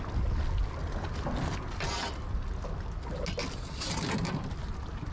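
Wind rumbling on the microphone over water lapping against a small skiff, with a few short clicks and knocks of fishing gear being handled in the boat about two seconds in and again around three and a half to four and a half seconds in.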